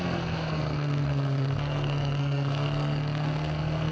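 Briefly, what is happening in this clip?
Ford Kent 1600 four-cylinder engine of a Formula Ford racing car, heard onboard at racing revs.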